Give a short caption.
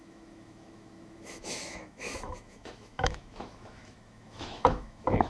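Handling noise: scattered knocks, rubs and rustles while things are moved about.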